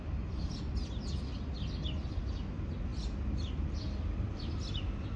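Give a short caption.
Small birds chirping.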